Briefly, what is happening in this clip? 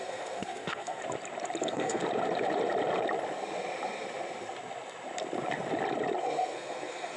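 Scuba regulator exhaust bubbles heard underwater.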